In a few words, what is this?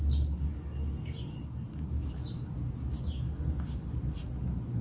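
bird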